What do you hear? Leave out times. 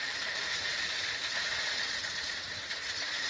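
Kärcher industrial vacuum cleaner running steadily while sucking up gravel and building rubble, small stones clattering up the wand and hose.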